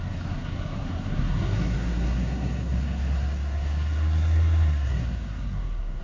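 1997 Volkswagen Jetta engine idling with the hood open, revved up about a second in, held for a few seconds, then let back down to idle. It is a test rev of a hot engine to see the oil pressure climb on a gauge.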